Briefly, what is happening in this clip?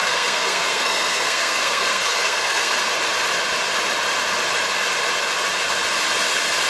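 Two Funke Silberturm silver fountains, small Category 1 ground fountains, burning side by side with a loud, steady hissing spray of sparks.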